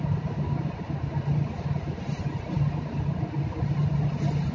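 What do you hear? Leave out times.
Steady low drone of a ship's machinery heard inside the galley. Occasional rustles and clatter of kitchen work come over it.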